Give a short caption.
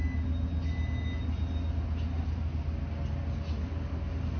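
A steady low rumble and hum of background room noise, with no speech; the threading itself is not clearly heard.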